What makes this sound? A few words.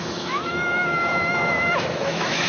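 voice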